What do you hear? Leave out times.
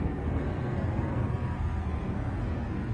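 Twin-engine jet airliner climbing out at takeoff thrust.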